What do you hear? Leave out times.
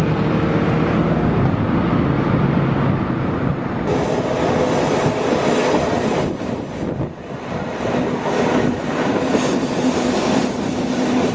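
Outdoor rumble and noise across several spliced clips, changing abruptly at each cut.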